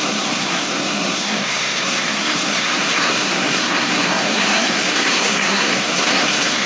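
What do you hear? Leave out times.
Large building fire burning: a steady rushing noise with scattered sharp cracks and pops.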